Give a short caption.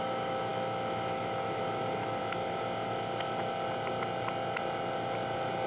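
A steady hum made of several even tones over a faint hiss, broken by a few faint single clicks.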